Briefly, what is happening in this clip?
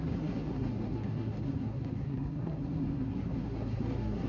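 Small mini buggy engine running steadily under way, heard from on board.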